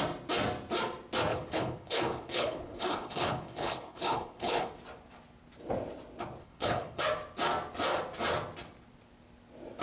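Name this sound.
file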